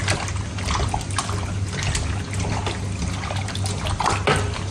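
A hand kneads raw mutton pieces coated in spice paste in a stainless steel bowl, making soft wet squelches and small irregular clicks. Two sharper clicks come about four seconds in.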